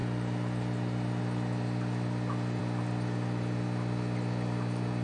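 Steady low electrical mains hum with several evenly spaced overtones, unchanging throughout.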